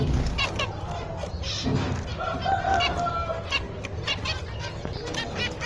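Caged white zebra finches calling: many short chirps in quick, uneven succession from several birds, with a few low thumps.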